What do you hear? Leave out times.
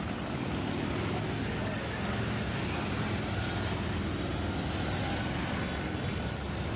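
A procession of Harley-Davidson V-twin motorcycles riding past one after another, their engines rumbling steadily.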